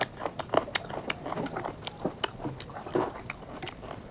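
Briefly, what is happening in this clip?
Chewing and mouth sounds of a person eating chicken curry and rice by hand: irregular wet clicks and smacks.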